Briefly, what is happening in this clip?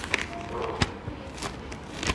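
Thin paper pages of a Bible being flipped and rustled, with irregular crackles and short swishes while a passage is looked up.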